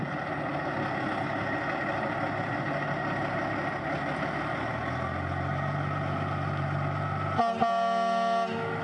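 A vehicle engine running steadily, its low hum growing about halfway through, then a single horn blast about a second long near the end.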